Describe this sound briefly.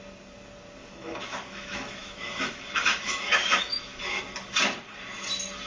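A steady low hum.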